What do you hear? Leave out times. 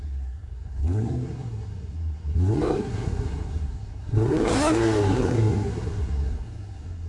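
Holden VZ SS Z V8 with a 2½-inch exhaust and two rear mufflers, heard at the twin tailpipes.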